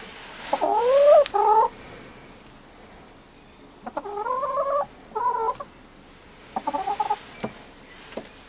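Domestic hen calling in three short bouts, the first call rising in pitch. A few short sharp knocks follow near the end.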